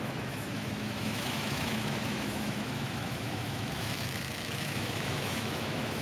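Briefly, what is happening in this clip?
Several monster truck engines running loudly and steadily together, with a deep, rough rumble.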